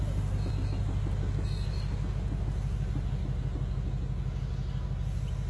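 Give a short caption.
Ford XH Falcon ute's V8 engine running steadily at low revs, an even low rumble that holds the same pitch throughout.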